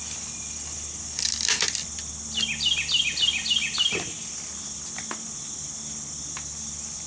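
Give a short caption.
A steady high drone of insects with a bird's runs of short, evenly spaced chirps.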